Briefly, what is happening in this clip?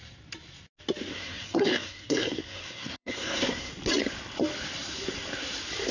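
Whole spices and dried red chillies being dry-roasted in a pan and stirred with a ladle.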